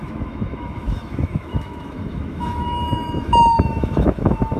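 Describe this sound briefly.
Bernina Express train running, a low rumble with irregular knocks and clatter from the carriage.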